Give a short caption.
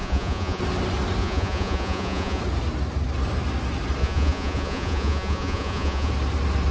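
MSRTC state-transport bus running at road speed, heard from inside the cab: a steady low engine drone with road noise.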